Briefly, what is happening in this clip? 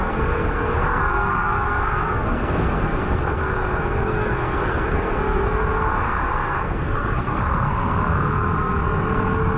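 Motorcycle engine pulling through a ride on winding road, heard from a helmet camera: revs repeatedly rise and fall as it accelerates out of corners and shifts.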